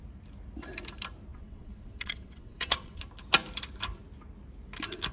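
Hand socket ratchet clicking in short runs as it turns a nut down a new knuckle-arm stud bolt on a Toyota Prado 78's steering knuckle, with brief pauses between strokes.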